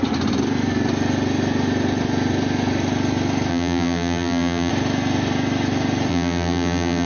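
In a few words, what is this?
lawn mower engine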